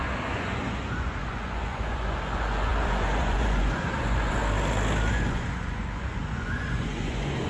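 Steady road traffic noise with a low rumble that swells between about two and a half and five and a half seconds in.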